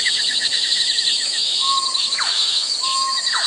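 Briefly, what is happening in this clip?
Insects trilling steadily in two high-pitched bands, with birds calling over them.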